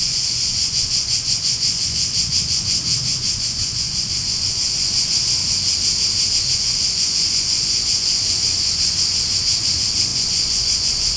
Field recording of cicadas in a summer afternoon.